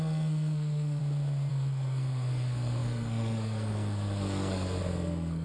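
Opel C20LET 2.0-litre turbocharged four-cylinder in a Citroën 2CV, heard from inside the cabin, its engine note falling steadily as the revs drop and the car slows.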